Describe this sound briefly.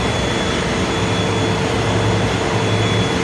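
Steady drone of a ship's engine-room machinery running, an even mechanical noise with a constant low hum and a faint high whine over it.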